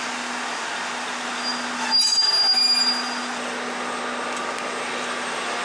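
KiHa 25 diesel railcar idling at the platform with a steady low hum. About two seconds in, a louder burst with a high steady squeal lasts about a second, then faint clicks as the push-button door is opened.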